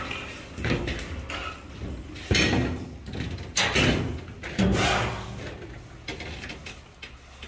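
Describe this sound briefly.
Several heavy bangs and thuds at uneven intervals.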